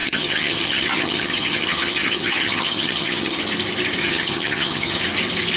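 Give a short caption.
Water running steadily, as from a tap.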